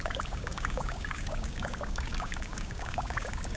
Monserrate Sintra, Lisbon, water reservoir
water reservoir, forest, water dropping
Portugal